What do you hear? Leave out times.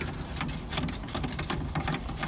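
Hand screwdriver backing out the Phillips screws that hold a car door speaker, with faint, irregular clicks and ticks of the tip, screws and plastic.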